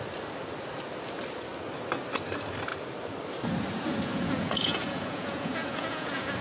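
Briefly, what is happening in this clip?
A steady high insect drone from the surrounding forest.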